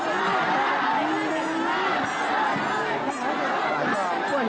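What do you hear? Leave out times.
A crowd of spectators chattering and calling out all at once: a steady, dense babble of many voices.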